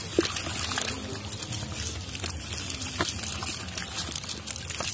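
Tilapia being picked by hand out of a wet nylon fishing net: a steady run of small, irregular crackles, rustles and light slaps from the net mesh and the fish on mud.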